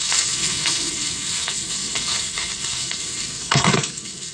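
Potatoes and scallions frying in chili oil in a pan, a steady sizzle with light clicks of the utensil against the pan. A louder clatter about three and a half seconds in, after which the sizzle gets quieter.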